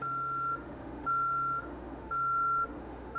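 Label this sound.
warning alarm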